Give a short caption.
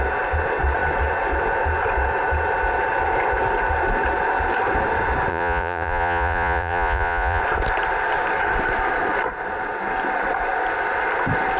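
Underwater sound in a swimming pool during an underwater hockey game: a steady hum of several fixed tones with a churning wash of water.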